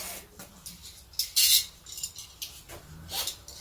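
An army-issue web belt being handled: a few short rustles and clicks of the strap and its buckle, the loudest about one and a half seconds in.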